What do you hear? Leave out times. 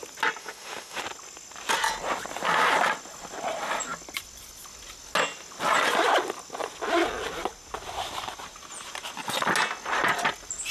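Clicks, clatter and light metallic rattling of a folding camp gas stove and its hinged metal windscreen being unfolded and set down on a metal camp table, with rustling of gear in between.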